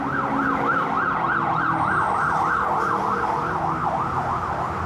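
Emergency vehicle siren sounding a fast yelp, its pitch sweeping up and down about three times a second and fading near the end, over a steady traffic hum.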